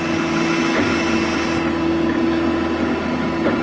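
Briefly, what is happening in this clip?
FlashForge Creator X 3D printer printing its first layer: the stepper motors whine in steady tones that break off and resume with each change of move, over a steady hiss.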